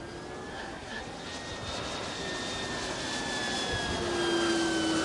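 Electric motor and propeller of a Dynam Hawker Hurricane RC model plane whining in flight, getting louder as it comes nearer, with its pitch falling slightly.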